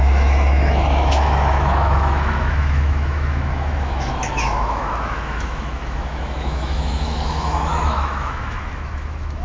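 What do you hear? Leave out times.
Street traffic: cars passing one after another, each swelling and fading, over a steady low rumble.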